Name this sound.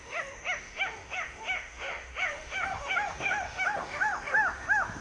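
bird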